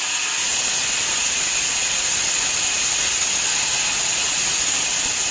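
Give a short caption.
Large sawmill band saw ripping a timber plank lengthwise: a steady, loud hissing rasp of the blade running through the wood.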